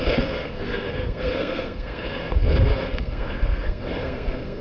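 Soft footsteps in grass and ferns with rustling of clothing and gear, and a muffled bump a little before the middle.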